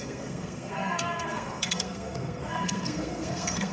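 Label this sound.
clutch housing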